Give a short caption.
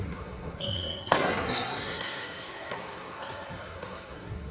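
Badminton doubles rally: rackets hitting the shuttlecock in several sharp hits.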